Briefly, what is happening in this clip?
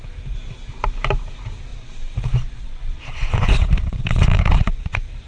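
Scattered clicks and taps of a spray-paint artist's hand tools and cans on the painting board.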